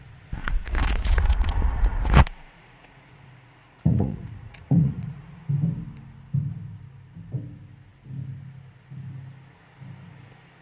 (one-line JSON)
{"title": "Trieste. Railway bridge steps - Trieste. Railway bridge steps 2", "description": "More steps over the railway bridge (contact microphone)", "latitude": "45.67", "longitude": "13.76", "altitude": "7", "timezone": "Europe/Berlin"}